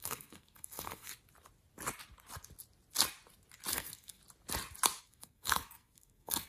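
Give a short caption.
Sticky crackling and clicking of glossy slime being peeled out of a plastic heart-shaped mold tray and squeezed in the hand.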